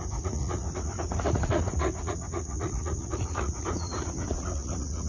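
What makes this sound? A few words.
dog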